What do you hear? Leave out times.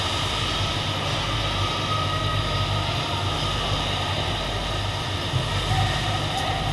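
Ice hockey game ambience in an indoor rink.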